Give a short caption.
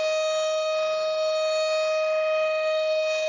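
Outdoor tornado warning siren sounding one long, steady wail.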